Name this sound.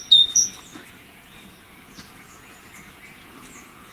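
songbird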